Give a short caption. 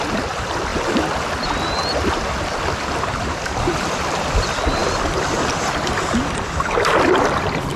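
Steady wind and small waves lapping at the water's edge.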